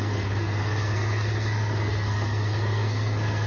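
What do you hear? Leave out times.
Heavy truck engine running steadily, a loud, even low drone.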